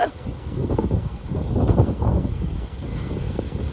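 Wind buffeting the microphone, a low rushing noise that swells and drops, with the leaves of a potted plant rustling as it is handled.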